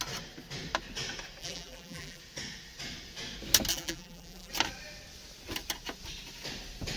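Screwdriver working at the plastic dashboard trim and locking clip around the car stereo of a Nissan NV350 Urvan: scattered clicks and knocks of plastic and metal, the sharpest right at the start and a cluster about three and a half seconds in.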